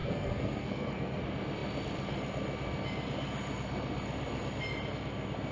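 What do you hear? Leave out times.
Diesel locomotive hauling a string of railcars, approaching and growing steadily louder: a low engine drone with the rumble of wheels on rail.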